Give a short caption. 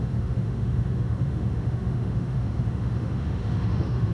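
Reef aquarium pumps running with a steady low hum over a hiss of circulating water.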